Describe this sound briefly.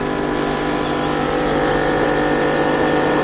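Aquarium pump humming steadily, with water bubbling in the tank.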